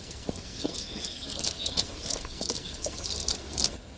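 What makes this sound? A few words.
door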